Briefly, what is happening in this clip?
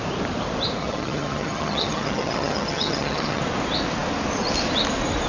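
Small birds chirping and twittering in short, scattered notes, with a few brief trills, over a steady hiss of outdoor background noise.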